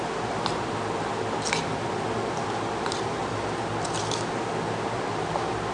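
A hand mixing raw prawns with spice powders in a plastic bowl: faint wet squishing and a few soft clicks over a steady background hiss.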